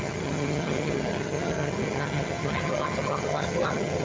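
A woman talking from about one and a half seconds in, over a steady low background rumble of engine noise.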